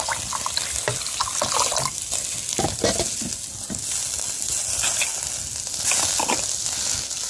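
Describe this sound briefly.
Meat skewers sizzling over wood embers: a steady hiss of cooking fat with frequent small crackles and occasional sharp pops.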